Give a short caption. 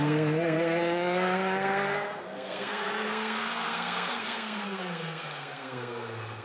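Small hatchback race car's engine revving hard, its pitch climbing and dropping again and again as it shifts gear and lifts off for the cones.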